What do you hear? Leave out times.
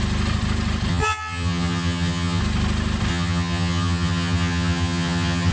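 Oxford 12 V low-tone (410 Hz) snail horn sounding in long steady blasts.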